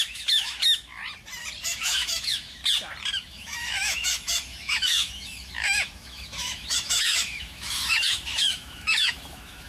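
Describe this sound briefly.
Rose-ringed parakeet (Indian ringneck) calling in rapid runs of short, high-pitched squawks.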